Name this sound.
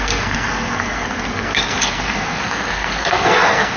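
stirring spoon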